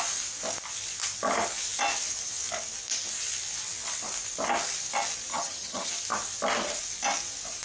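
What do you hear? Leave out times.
Chopped onion and green capsicum sizzling as they sauté in a nonstick frying pan, with a spatula stirring them and knocking and scraping against the pan in quick, irregular clicks.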